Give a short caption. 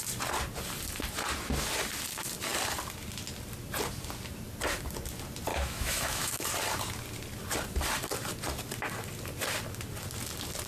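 Thick butter-type clay slime being squeezed and kneaded by hand, giving irregular sizzly crackles and pops as air is pressed through it.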